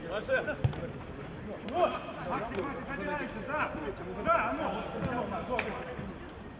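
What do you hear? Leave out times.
Men's voices talking and calling close to the microphone during a football match, with a few sudden sharp thuds of the ball being kicked.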